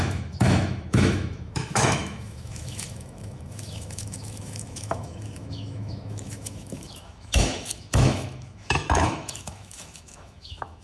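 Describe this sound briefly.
Kitchen knife chopping on a wooden cutting board.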